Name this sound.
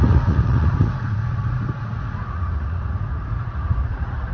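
train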